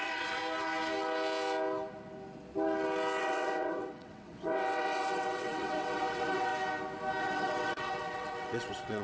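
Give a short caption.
Freight train passing with a steady rumble of locomotive and wheels, its horn growing audible in the later part. After a short break in the sound, a diesel locomotive horn sounds loudly in three blasts, the last one held, as the train crosses a road.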